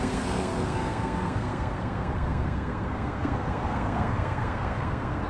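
Steady city traffic noise: a continuous even rush of passing road vehicles.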